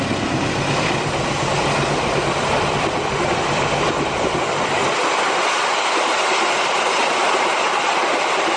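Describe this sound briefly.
A CC 201 diesel-electric locomotive hauling a passenger train approaches and passes close by.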